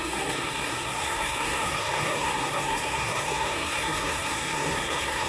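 Corded electric saw running steadily as it cuts into the base of a tree trunk. Its pitch sags slightly in the middle of the cut.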